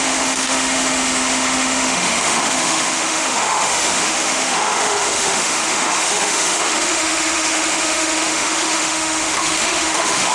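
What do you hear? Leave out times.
Lifted pickup truck's engine revving in repeated surges under load as it crawls over boulders.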